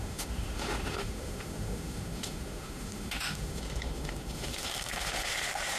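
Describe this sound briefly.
Hot oil in a nonstick pan sizzling as a tempering of dal, dried red chillies and curry leaves fries, with scattered sharp clicks of stirring.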